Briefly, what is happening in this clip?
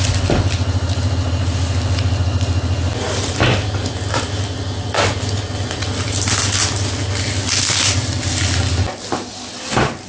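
Plastic wrapping crinkling and tearing as a parcel wrapped in black plastic and clear film is opened, with light knocks of plastic-bagged wire shelf organizers being handled.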